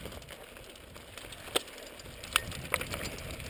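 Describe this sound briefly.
Mountain bike descending a loose gravel track at speed: wind rushing over the microphone and the knobby tyres crunching and rattling over stones.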